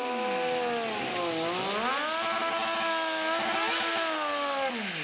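Sportbike engine revving hard during a rear-tyre burnout: the revs dip about a second in, climb and hold high and steady for a couple of seconds while the tyre spins, then drop away near the end.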